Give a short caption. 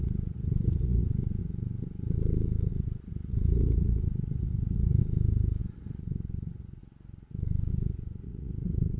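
Domestic cat purring close to the microphone.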